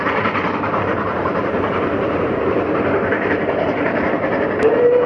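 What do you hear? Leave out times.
Steam locomotive working a train.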